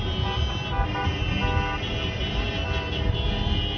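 Many car horns honking at once, overlapping and held, over street traffic and crowd noise: celebratory honking by fans' cars.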